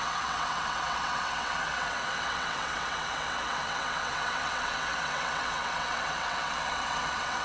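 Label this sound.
heat gun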